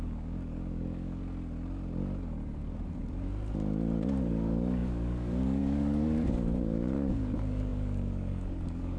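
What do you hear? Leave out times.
BMW R1250GS Adventure's boxer twin running through an Akrapovic exhaust while riding off-road. The engine note holds steady.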